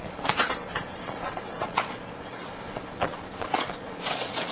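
Cardboard box of microwave fries being opened at its tab and handled, with scattered crinkles and crackles of packaging.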